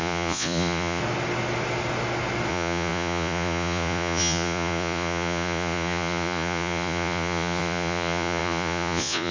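Automated crimp-and-test machine running with a steady hum, a sharp click about half a second in, a brief higher-pitched sound near the middle and a couple of clicks near the end.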